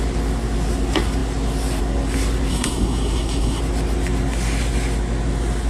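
Gloved hands handling plastic engine-bay electrical connectors and hoses: rubbing and handling noise with two short sharp clicks, about a second and two and a half seconds in, over a steady low hum.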